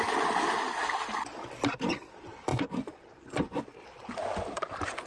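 Water splashing and churning as a person lunges through shallow sea water, for about two seconds. After that it goes quieter, with a few sharp knocks.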